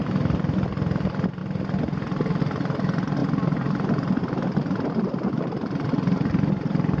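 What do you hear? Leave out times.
Motorboat engine running steadily at speed, with water rushing along the hull and wind.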